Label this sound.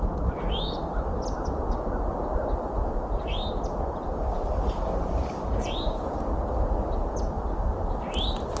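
bird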